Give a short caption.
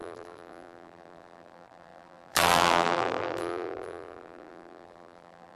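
Colt Combat Commander 1911 pistol fired slowly and deliberately in an indoor range.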